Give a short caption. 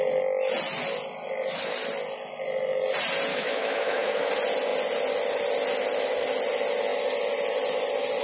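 Homemade pressure washer spraying water: the electric pump runs with a steady hum under the hiss of the jet from the spray gun.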